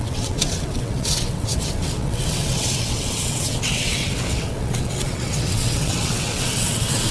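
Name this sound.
marker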